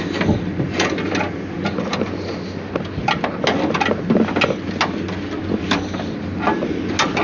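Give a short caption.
Hand tools clicking and knocking irregularly as electricians work on a power pole hookup.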